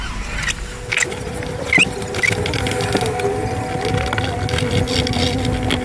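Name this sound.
pencil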